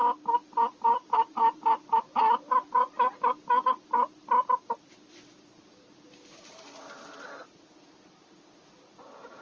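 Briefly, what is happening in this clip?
Hen sitting on eggs in a straw nest box, clucking.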